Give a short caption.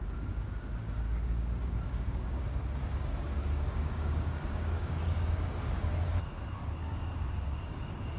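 Road and traffic noise heard from a vehicle driving through city streets: a steady low rumble under a noisy hiss, which changes abruptly a few times.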